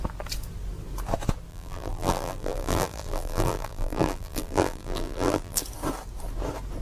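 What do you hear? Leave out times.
Ice chunks coated in powder being bitten and chewed, a dense run of crisp crunches and crackles.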